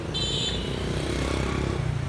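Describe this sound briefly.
Street traffic running steadily.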